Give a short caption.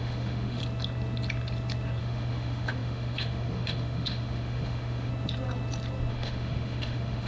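A person chewing food close to the microphone, with many small, irregular mouth clicks, over a steady low electrical hum.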